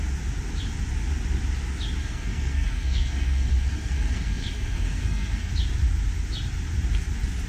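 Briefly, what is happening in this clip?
Steady low outdoor rumble on an action camera's microphone.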